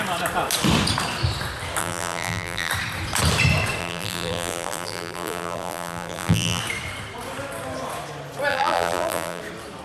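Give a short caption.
Table tennis ball clicking against the bats and the table in rallies.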